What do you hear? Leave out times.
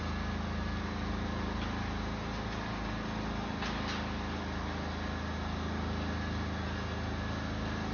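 Steady low hum of construction-site machinery running at a constant speed, with a few faint clicks and one sharp knock late on.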